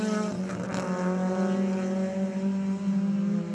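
Honda Civic hatchback race cars running at high revs as they pass along the circuit, engines holding a steady high note.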